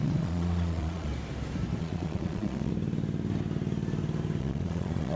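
Motor vehicle engines running steadily in passing street traffic. A deeper engine note joins for about a second near the start.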